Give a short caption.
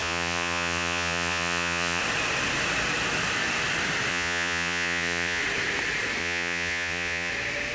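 Metro-North electric multiple-unit train.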